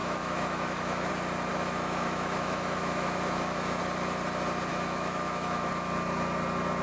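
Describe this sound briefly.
Generac GP15000E generator's V-twin engine running on propane through a gas-to-propane conversion kit.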